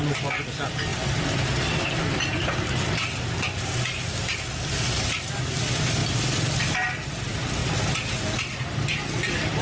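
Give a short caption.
Food frying in a wok at a fried rice and noodle stall: a continuous sizzling hiss with a metal spatula scraping and clinking, over a steady low hum.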